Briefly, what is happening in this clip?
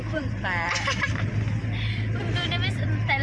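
Steady low drone of a car running on the road, heard from inside the cabin, with voices talking now and then over it.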